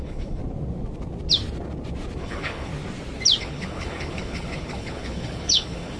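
A young prenjak lumut gives four short, sharp calls, each a quick downward-sliding chirp, about two seconds apart. These are a juvenile calling for its parent.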